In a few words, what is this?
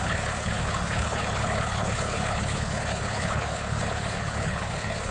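tractor engine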